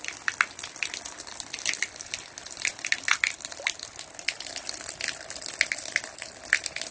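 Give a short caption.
Shallow water trickling and splashing in a nearly drained, plastic-lined fish tank, a steady crackle of small splashes.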